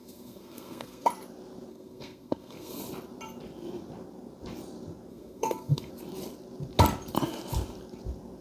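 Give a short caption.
Scattered light metallic clicks and clinks of a valve stem seal installer drift against an aluminium cylinder head, as a valve stem seal is pressed down over the valve stem by hand.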